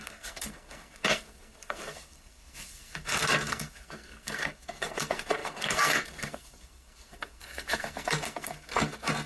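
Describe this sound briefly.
Hand disassembly of a rusty Tonka toy cement mixer: hard plastic housing and metal parts clicking, knocking and scraping against a wooden bench.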